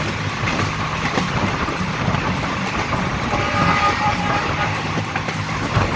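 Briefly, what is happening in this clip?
Passenger train running along the track, heard from an open coach door: a steady rumble of wheels on rails with wind rushing past.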